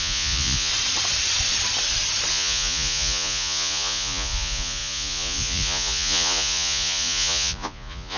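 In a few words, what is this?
spray gun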